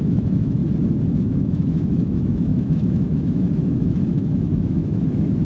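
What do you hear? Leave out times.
Cabin noise of a Boeing 737-800 taking off, heard from a rear seat: its CFM56-7B turbofans at takeoff thrust make a loud, steady low rumble through the takeoff roll and into the climb.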